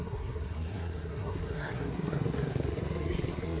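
Motorcycle engine running steadily while riding through street traffic.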